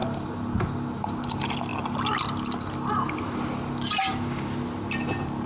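Sake poured from a glass bottle into a plastic cup, gurgling and rising in pitch as the cup fills, with a few light clicks beforehand and a sharper knock near the end.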